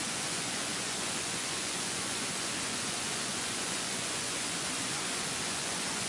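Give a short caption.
Steady, even rushing of nearby water, an unbroken hiss with no change in level.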